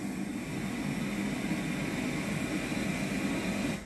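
Test noise (pink noise) played loud through a sound truck's PA speakers during system measurement and frequency tuning: a steady, even hiss-like rush across all pitches that cuts off suddenly about four seconds in. Once the noise stops, the generator engine can be heard running underneath.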